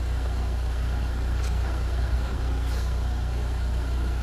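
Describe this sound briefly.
Steady low hum of a running engine, unchanging throughout.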